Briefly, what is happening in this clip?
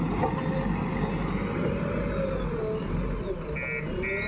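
JCB 3DX backhoe loader's diesel engine running under load as it works soil with its front bucket.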